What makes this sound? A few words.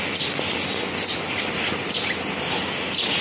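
bird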